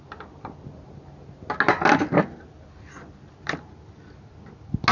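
Hard clicks and clattering of a cased tablet being fitted against its mount, in two bursts of several quick knocks about three seconds apart, with a single click between them.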